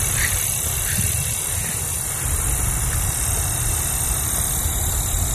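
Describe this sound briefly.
Wind buffeting a phone microphone as a low, uneven rumble, with a steady high hiss above it.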